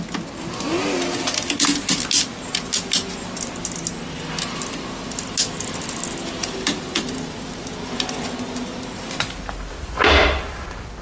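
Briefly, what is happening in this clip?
Scattered light clicks and taps of iron wagon brake fittings and bolts being handled and fitted by hand.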